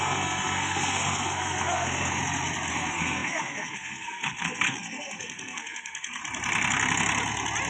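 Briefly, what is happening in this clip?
Massey Ferguson 260 tractor's three-cylinder diesel engine running under load, working in deep mud.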